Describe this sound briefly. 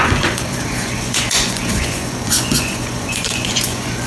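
Pens and markers being handled and set down on a paper-covered table: scattered sharp clicks and taps.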